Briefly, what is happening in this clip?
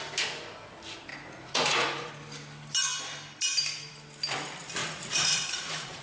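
Metal clanks and chain rattling from a shop engine hoist and its lifting chain being handled: about a dozen sharp, irregular clanks, some with a metallic ring, over a steady low hum.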